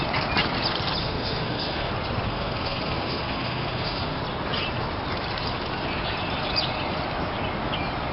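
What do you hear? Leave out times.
Outdoor ambience: a steady background hiss with scattered short, high bird chirps throughout.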